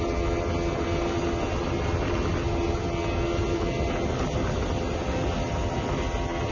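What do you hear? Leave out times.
Johnson 225 V6 two-stroke outboard running steadily at speed, its engine tone holding level, over the rush of the churning wake and wind on the microphone.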